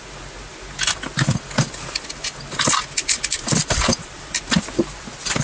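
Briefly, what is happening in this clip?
Light clicks and knocks at uneven intervals from a screwdriver working the motor-casing screws and the hard plastic motor housing of a Hoover Junior 1334A vacuum cleaner being handled and set against a plastic lid, as the casing is tightened down.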